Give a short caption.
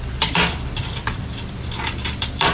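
Light clicks and taps of stiff craft wires being handled and pushed through a stuffed crocheted toy.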